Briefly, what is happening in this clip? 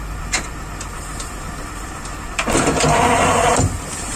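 Harman Kardon TD 420 cassette deck's door opening.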